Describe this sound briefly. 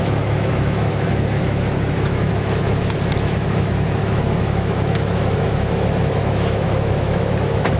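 Cabin sound of a Mk3 Golf VR6 with a 24-valve VR6 engine, driving at low revs.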